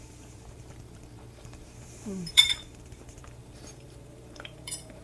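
A metal fork clinks sharply against a ceramic pasta bowl about halfway through, with a ringing tone, and clinks again more lightly near the end. Just before the first clink comes a short falling 'mm' from the taster, over a faint steady hum.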